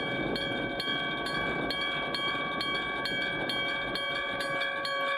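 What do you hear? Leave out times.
Iron electric-bell level-crossing alarm ringing with fast, evenly repeated strikes, its several ringing tones sustained throughout.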